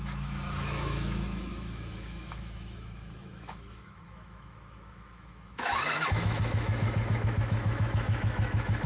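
Royal Enfield cast-iron single-cylinder four-stroke engine, fitted with a retrofit electric starter, comes suddenly to life a little past halfway. It then idles with an even thump of about seven beats a second. Before that, a low rumble swells and fades.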